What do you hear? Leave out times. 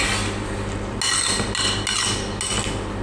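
Metal spoon scraping and clinking against a glass mixing bowl while stirring rice mixed with yogurt.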